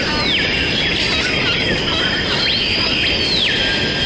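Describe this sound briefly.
Birds chirping and calling repeatedly over a steady low rushing outdoor background, with a constant thin high tone underneath.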